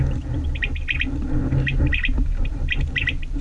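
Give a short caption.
Quail calls.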